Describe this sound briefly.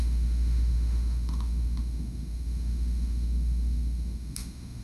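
Ray-Ban Clubmaster sunglasses being handled, with small sharp clicks from the frame and hinges.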